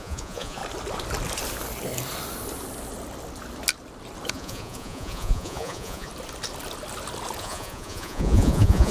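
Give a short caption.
Shallow water lapping and trickling over rocks at the shoreline, with scattered light clicks.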